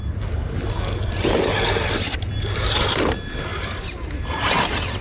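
Traxxas TRX-4 Defender scale RC crawler working over granite rock: three short scraping bursts from its tyres and chassis on the rock, roughly a second and a half apart, over a steady low rumble.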